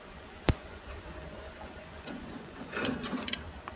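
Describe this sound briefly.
Small plastic and metal parts of an exercise bike's resistance adjuster being handled and fitted.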